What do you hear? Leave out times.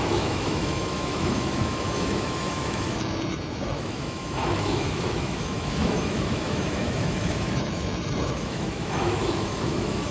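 Automatic rigid box making machine running.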